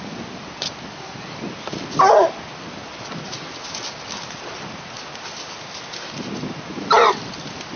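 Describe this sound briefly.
Young Black and Tan coonhound barking at a raccoon.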